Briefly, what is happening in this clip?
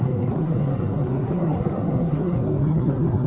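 Steady low drone inside the passenger cabin of a Boeing 767-400 in cruise at about 36,000 ft: engine and airflow noise heard from the seat.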